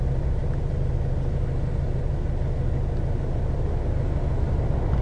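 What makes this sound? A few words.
background rumble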